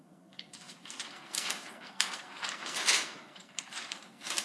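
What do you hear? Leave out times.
A large sheet of flip-chart paper rustling and crinkling as it is lifted and torn off the easel pad.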